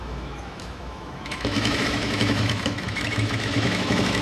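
Industrial sewing machine starting about one and a half seconds in and running steadily for about three seconds, stitching an invisible zip into a silk skirt's side seam.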